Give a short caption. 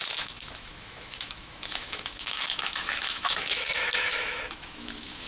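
Foil booster-pack wrappers crinkling as they are handled.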